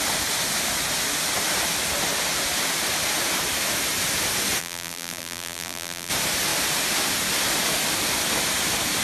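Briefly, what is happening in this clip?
Steinsdalsfossen, a 50 m waterfall, falling onto rocks: a steady rushing hiss that holds at one level throughout.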